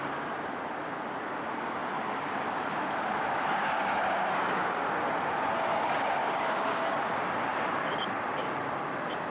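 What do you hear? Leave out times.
Ladder tender fire truck leaving on a call, over steady street traffic.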